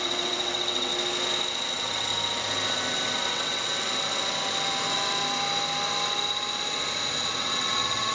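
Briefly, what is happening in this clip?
CNC lathe spindle and its cut into a metal bar under constant surface speed: a steady high whine with a motor tone that slowly rises in pitch through each pass as the spindle speeds up.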